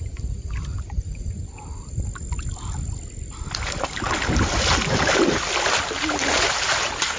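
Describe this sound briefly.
A person wading through shallow water, with a splash and slosh at each stride.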